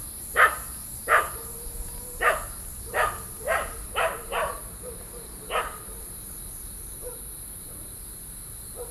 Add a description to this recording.
Walking in a small way, traffic sound, Cicada sounds, Dogs barking, birds, Sony PCM D50+ Soundman OKM II